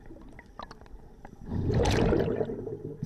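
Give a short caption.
Scuba diver breathing underwater through a regulator.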